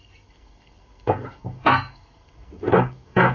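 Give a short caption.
Blacksmith-forged iron bars of a fireplace crane clunking and clanking as they are set down and moved about on a wooden bench.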